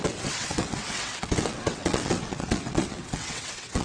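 Aerial fireworks bursting overhead in quick succession: a dense run of bangs and crackling, easing off briefly before a fresh volley of bangs near the end.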